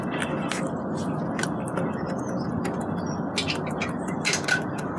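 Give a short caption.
Grey squirrel gnawing and cracking nut shells close by.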